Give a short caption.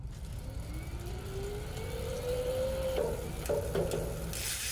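Mid-drive e-bike motor and drivetrain whirring as the cranks turn: a whine rising in pitch, a few clicks.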